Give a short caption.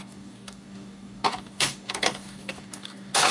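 Hard plastic clicking, scraping and clattering as a PlayStation 2's plastic casing is pried loose with a screwdriver and lifted off.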